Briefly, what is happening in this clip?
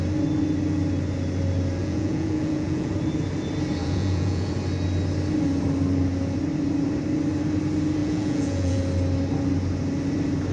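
JCB crawler excavator's diesel engine running steadily under hydraulic load.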